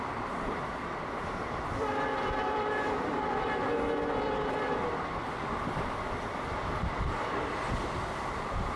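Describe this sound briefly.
Steady running noise of an Indian Railways ICF passenger coach rolling along the track.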